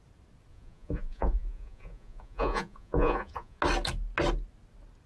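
Gloved hands squeezing, lifting and rubbing slippery live spoon worms against a wooden cutting board wet with their body fluid. The sound comes in several short bursts, starting about a second in.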